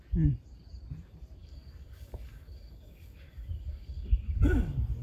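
African elephant scuffing its foot through dry dirt, with a brief sudden scrape near the end. High insect chirps repeat about once a second underneath.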